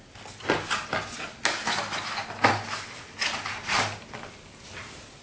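Cardboard packaging of a Wera wooden-handled screwdriver set being closed and slid into its outer sleeve: a string of rustles and soft knocks, with the screwdrivers shifting and clinking in their tray.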